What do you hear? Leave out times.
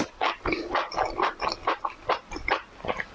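Close-miked eating of enoki mushrooms in chili sauce: a steady run of wet chewing and mouth clicks.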